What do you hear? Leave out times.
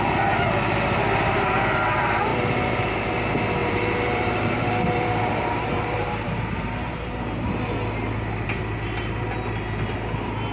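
Crawler excavator's diesel engine running steadily under working load while it digs and swings loads of sand.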